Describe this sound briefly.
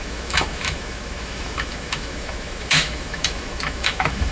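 Push-button switches of a Telefunken Salzburg console radio clicking as they are worked, to spread freshly sprayed contact cleaner through the contacts. The clicks come singly and irregularly.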